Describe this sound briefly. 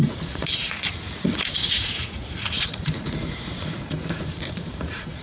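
Origami paper being folded and creased by hand: scattered short rustles and crackles of the sheet, with a few louder swishes as flaps are turned and pressed flat.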